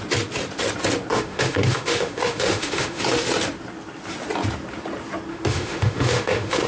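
Coarse rock salt crunching and scratching as a hand spreads and presses it over the bottom of a plastic container: a quick run of small crackles that thins out about halfway through, with a few more near the end.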